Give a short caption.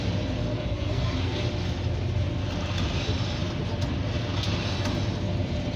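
Ferry's engine droning steadily under way.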